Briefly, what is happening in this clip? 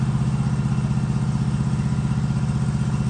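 Small engine of a tracked shed-moving machine running steadily under load.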